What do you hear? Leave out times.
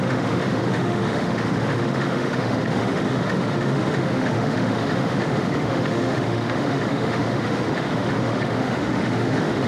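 Mini Cooper cabin noise while driving: a steady rumble of engine and tyres.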